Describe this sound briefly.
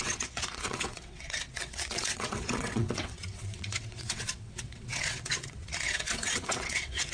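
Knife blade carving into a dry, crumbly bar of soap: a dense run of crackly scraping and small snaps as flakes break away.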